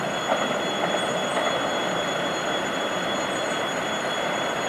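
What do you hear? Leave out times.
TEP70 diesel passenger locomotive approaching from a distance: its diesel engine and running gear make a steady drone that grows slightly louder.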